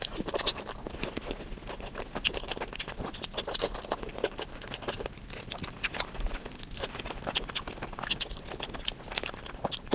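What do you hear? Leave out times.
Close-miked ASMR eating sounds: a person chewing mutton curry with rice, a dense, irregular run of short clicks and smacks with no let-up.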